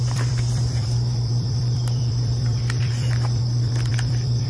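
Steady low hum with a constant high-pitched tone above it, and a few faint soft clicks as the pages of a spiral notepad are turned.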